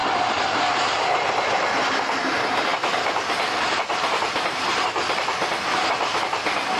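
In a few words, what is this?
freight train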